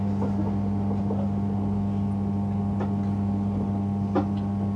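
Class 312 electric multiple unit running at a steady speed, heard from inside the carriage: an even, steady hum over a rumble, with a few sharp clicks, the loudest about four seconds in.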